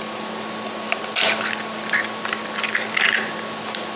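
A hen's egg being cracked and pulled apart by hand over a glass bowl: one sharp crack about one and a half seconds in, then small crackles and clicks of broken shell. The shell gives way as a finger pushes through it.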